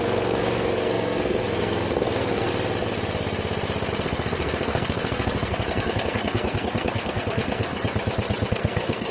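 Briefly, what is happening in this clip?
Murray Select 13.5 riding mower engine running.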